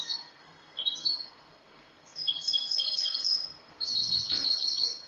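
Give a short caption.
A European goldfinch (jilguero) singing: quick runs of high, downward-slurred notes in several bursts with short pauses.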